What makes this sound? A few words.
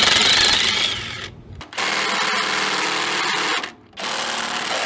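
impact driver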